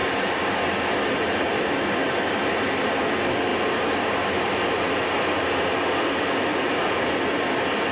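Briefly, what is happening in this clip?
Cessna 208 Grand Caravan's PT6A turboprop running steadily, heard from inside the cockpit as an even rush with a faint high whine.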